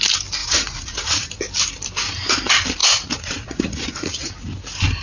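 Freezer frost being bitten and chewed close to the mouth: a run of uneven, crisp crunches.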